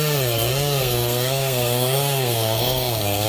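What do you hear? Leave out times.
Large two-stroke chainsaw cutting into trembesi (rain tree) wood, its engine pitch wavering and dipping as it loads in the cut.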